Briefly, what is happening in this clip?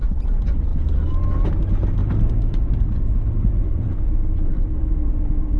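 2006 Suzuki Grand Vitara 2.0's four-cylinder petrol engine running off-road, its pitch rising and falling with the throttle over a steady low rumble, with a few knocks scattered through.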